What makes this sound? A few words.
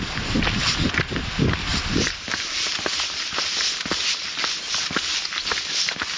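footsteps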